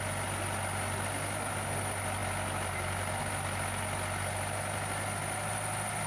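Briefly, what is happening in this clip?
Diesel engine of an Escorts backhoe loader running steadily while it loads soil, a constant low drone with little change.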